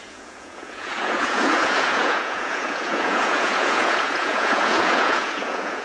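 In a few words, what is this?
sea waves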